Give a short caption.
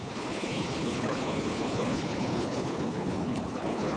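Ocean surf breaking on a sandy beach: a steady rushing wash that swells and eases as the waves come in, with wind buffeting the microphone. A few brief short tones cut through.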